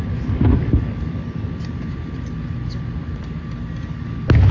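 Aerial fireworks display: a couple of faint thumps about a second in, then a loud shell-burst bang near the end that rumbles on afterwards.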